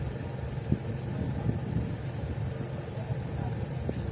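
Vehicle engine idling steadily with a low hum, with a few short knocks about a second in, near two seconds and near the end.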